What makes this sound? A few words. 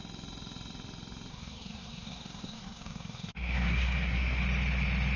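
tractor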